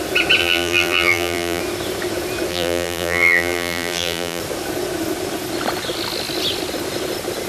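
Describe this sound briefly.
Small birds calling.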